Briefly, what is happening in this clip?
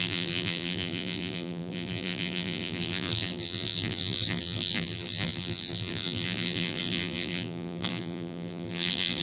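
Steel knife blade (Ganzo Firebird F759M, 440C steel) being stroked back and forth over a wet Binsui 1000-grit Japanese natural whetstone: a rasping scrape of rapid strokes.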